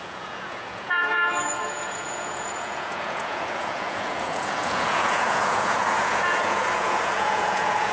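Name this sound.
train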